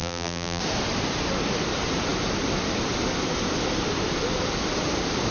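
Iguazu Falls rushing close by: loud, steady, unbroken roar of heavy falling water.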